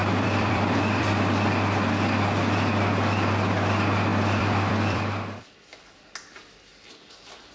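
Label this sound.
electric machinery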